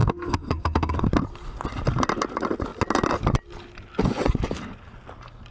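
Dry twigs and leaves crackling and snapping underfoot: a rapid run of sharp cracks for about three and a half seconds, then a shorter burst a little later.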